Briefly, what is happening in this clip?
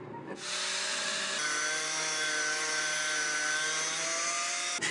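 Angle grinder with an abrasive disc grinding the steel of a truck-leaf-spring knife blade.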